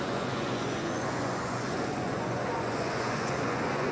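Street traffic noise with a city bus driving slowly past, its engine giving a steady low hum under the general road noise.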